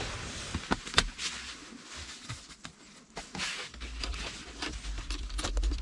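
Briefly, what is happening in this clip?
Rustling and scattered light clicks of hands pulling and feeding a thin wire behind a car's dashboard trim.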